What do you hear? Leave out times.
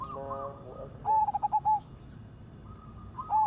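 Zebra dove (perkutut) cooing.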